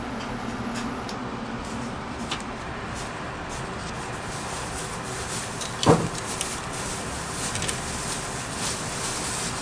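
Kitchen sounds of glazing and topping a donut: a steady background hum, one loud knock about five and a half seconds in, and faint light ticks of toppings being sprinkled onto the chocolate-glazed donut near the end.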